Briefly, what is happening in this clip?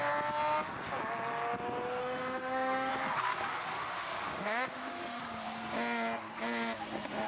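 A car's engine being driven hard on a track, its note climbing and falling again and again with a few brief cuts as it comes off and back on the throttle, while its tyres squeal through the corner.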